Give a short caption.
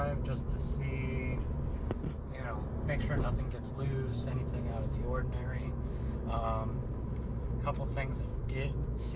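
A Mini Cooper S's turbocharged four-cylinder engine, breathing through an aFe Stage-2 cold air intake, and its road noise heard from inside the cabin as a steady low rumble that swells and eases while driving in traffic.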